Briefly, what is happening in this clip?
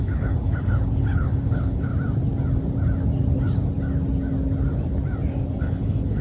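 Wild birds calling by a lake.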